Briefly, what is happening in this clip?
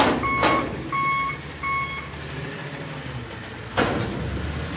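Natural-gas Peterbilt 320 front-loader garbage truck working a dumpster: the engine runs and rises in pitch as the hydraulic arms move, with sharp metal clanks and air-brake hisses.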